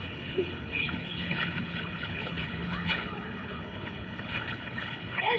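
Low water sloshing and swishing as a triangular bamboo push net is worked through floating water hyacinth, with faint voices in the distance.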